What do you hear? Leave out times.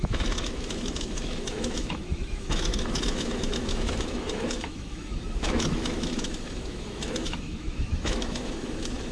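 Mountain bike descending a trail: wind rushing over the microphone and tyres rumbling, with frequent knocks over bumps.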